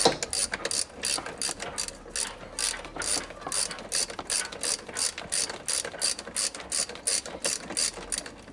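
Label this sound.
ratchet wrench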